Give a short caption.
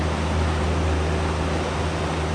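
Yamaha 50 outboard motor running steadily at cruising speed, a low even drone over the rush of water and wind past the hull.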